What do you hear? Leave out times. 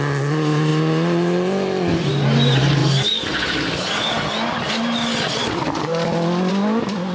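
Rally cars driven hard, one after another: engines revving up and dropping back through gear changes, with tyre squeal. The sound changes abruptly several times as one car gives way to the next.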